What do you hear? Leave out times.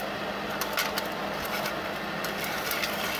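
A steady machine hum with a few clicks.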